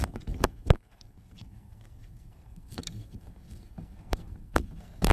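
Handling noise on a GoPro camera as a hand and cloth wipe water off its lens: rubbing and a series of sharp knocks against the housing, the loudest about a second in and near the end.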